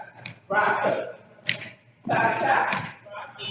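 Speech: a voice calling out line-dance steps and counts in short phrases.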